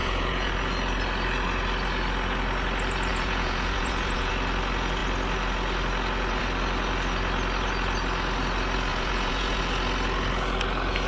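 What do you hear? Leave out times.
Steady low drone of a motor vehicle's engine running at idle, even in pitch throughout.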